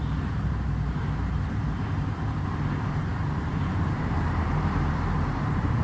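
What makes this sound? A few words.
background rumble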